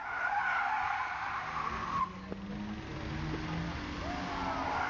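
Car tyres squealing as a car drifts, with its engine running underneath. The squeal stops abruptly about two seconds in, leaving the engine, and starts again near the end.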